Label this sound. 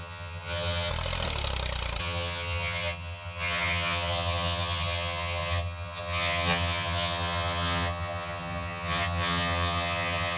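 tractor engine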